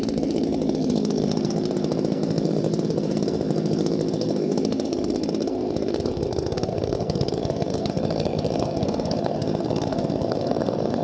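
Two-stroke chainsaw running steadily, its pitch shifting a little about five seconds in.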